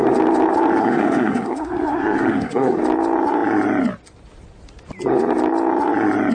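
Camel calling: a run of long, rough, drawn-out calls, each falling in pitch at its end, then a short pause about three and a half seconds in and one more call.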